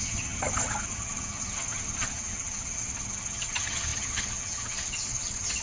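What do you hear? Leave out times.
Insects shrilling steadily at a high, even pitch.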